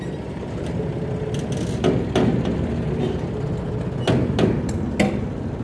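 Farm tractor engine running steadily, with five sharp knocks: two about two seconds in and three more between four and five seconds in.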